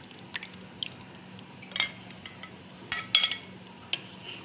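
A metal spoon clinking and scraping against a glass bowl while spreading a thick yogurt mixture over fried pakoras, with soft wet clicks and two sharp ringing clinks a little past halfway.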